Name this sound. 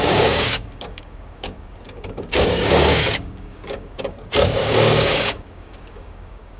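power tool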